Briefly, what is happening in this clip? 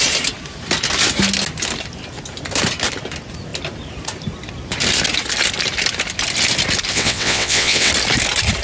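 Aluminium foil crinkling and rustling in bursts as it is unrolled, spread out and folded around a pile of food, with quieter pauses between.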